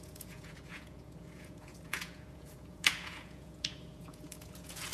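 Light handling noises from a plastic soda bottle and a plastic oven bag: a few short, sharp clicks and taps, the sharpest about three seconds in, then plastic rustling near the end.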